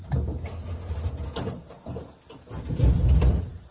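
Hands pulling apart a jackfruit on a wooden table: low knocks and rustling with a few sharp clicks, loudest about three seconds in.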